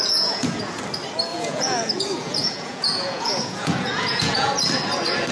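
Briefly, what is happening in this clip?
Basketball game in a gym: the ball bouncing on the hardwood floor with a few sharp knocks, sneakers squeaking again and again, and players' and spectators' voices calling out, all echoing in the large hall.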